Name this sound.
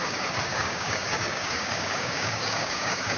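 waterfall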